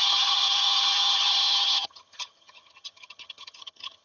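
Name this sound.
drill press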